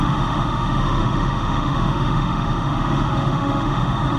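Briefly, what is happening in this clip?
RANS S-7S light aircraft's engine and propeller running steadily at climb power just after takeoff, heard from inside the cockpit as a loud, even drone.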